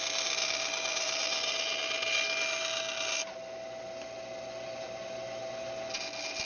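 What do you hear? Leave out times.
Bandsaw running with a steady whine, its blade cutting thin 1/8-inch plywood.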